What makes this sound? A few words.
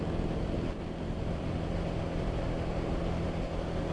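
motorcycle engine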